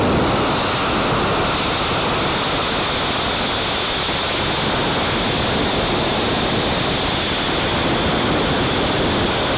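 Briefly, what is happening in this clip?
Loud, steady cabin noise of a light propeller plane in flight: engine and propeller drone under a harsh rushing hiss.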